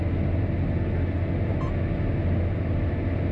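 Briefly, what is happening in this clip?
Heavy farm machine's engine droning steadily, heard muffled inside the cab.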